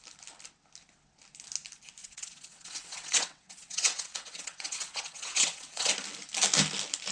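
Plastic shrink-wrap being worked loose and peeled off a perfume box: irregular crinkling and crackling, louder and busier in the second half.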